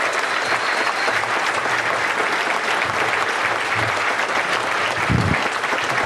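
Conference audience applauding steadily to welcome a keynote speaker to the stage. A brief low thump about five seconds in.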